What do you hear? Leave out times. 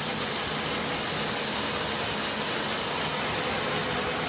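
Pipe-recycling crusher and belt conveyor running under load: a loud, steady machine noise with a constant hum and no letup.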